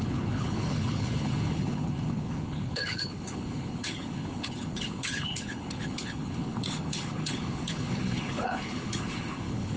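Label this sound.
spatula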